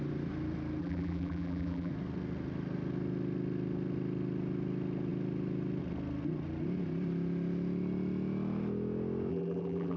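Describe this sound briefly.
Ducati Panigale V2's 955 cc L-twin engine through an Akrapovic exhaust, running at steady revs while the motorcycle cruises.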